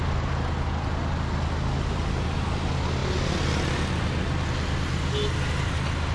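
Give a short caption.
Steady road traffic with a continuous low rumble.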